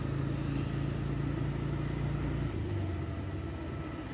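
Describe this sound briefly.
A motor vehicle's engine running steadily.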